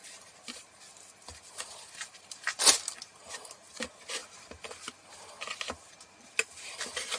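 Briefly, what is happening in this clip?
Soft scratching and light taps of a knife cutting through sesame seed burger buns and of the bun pieces being handled on a wooden chopping board.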